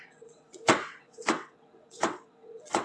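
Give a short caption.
Kitchen knife chopping vegetables on a cutting board.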